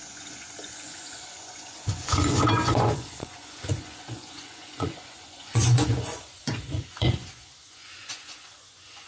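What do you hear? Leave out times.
A wire spider skimmer lifts popcorn chicken out of hot frying oil in a stainless steel saucepan.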